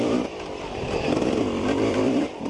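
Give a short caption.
Off-road racing dirt bike engine ridden hard.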